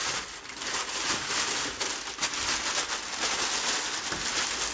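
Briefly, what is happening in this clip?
Large sheets of packing paper rustling and crinkling loudly as they are pulled from shipping boxes and bunched up, with many sharp crackles.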